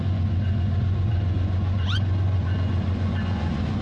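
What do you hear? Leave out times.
Steady train running sound.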